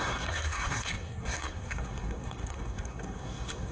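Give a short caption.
Cats chewing wet food from thin clear plastic trays.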